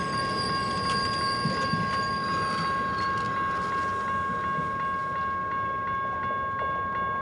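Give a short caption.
Heavyweight passenger railcars rolling past a grade crossing.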